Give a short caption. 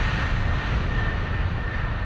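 Aircraft engine noise with a thin steady whistle, growing slowly fainter as its higher sounds die away, as a plane does when it flies off into the distance.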